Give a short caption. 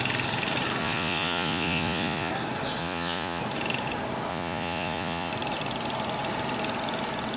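Steady outdoor city background noise.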